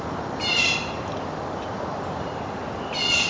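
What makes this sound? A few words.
bird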